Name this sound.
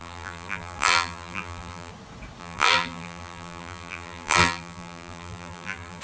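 metronome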